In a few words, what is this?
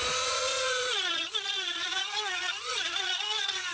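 drill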